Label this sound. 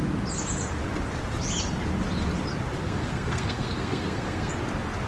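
quail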